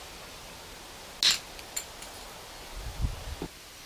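Hand tools working on plastic guitar binding at a wooden bench: a single sharp click about one and a half seconds in, a couple of faint ticks, then a short spell of low knocking and handling near the end.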